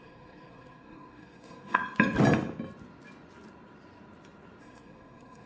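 A ceramic serving platter clinks sharply, then rattles briefly, about one and a half seconds in, as a trussed raw chicken is shifted and turned on it.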